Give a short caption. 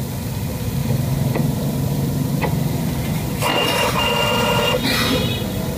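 HP LaserJet Pro M225dw laser printer's mechanism: a low steady hum with a few scattered clicks.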